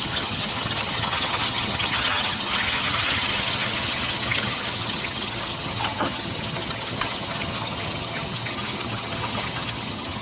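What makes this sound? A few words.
frying fish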